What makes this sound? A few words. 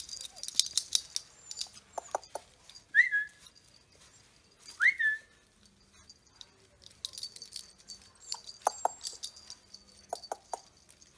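puppy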